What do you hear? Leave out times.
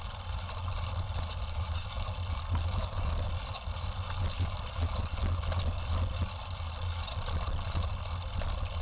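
Wind buffeting and rough rumble on a camera microphone riding along on a mountain bike during a cross-country race, loud and continuous with a deep low rumble.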